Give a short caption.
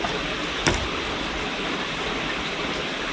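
Steady background hiss with a few single light knocks.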